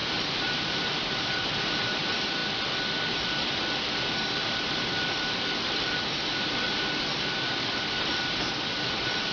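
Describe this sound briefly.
Steady machine noise of a turntable stretch wrapper at work wrapping a pallet in stretch film, amid packing-plant machinery: an even hiss with a steady high whine.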